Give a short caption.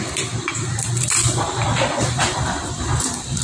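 Roasted dried Alaska pollock crunching and crackling as it is pressed and broken apart: a scatter of sharp, dry snaps.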